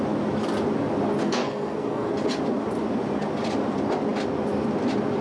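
Ship's engines droning steadily aboard the naval tender Saar, with a constant low hum and irregular sharp clicks and rattles over it.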